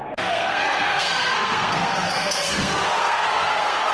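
Basketball game in a gym: a ball bouncing on the court amid voices, then a sudden jump about half a second in to a loud, steady crowd din with faint high squeaks.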